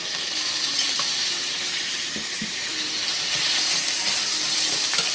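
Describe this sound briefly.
Diced chicken thigh sizzling steadily in hot sesame oil in a nonstick frying pan.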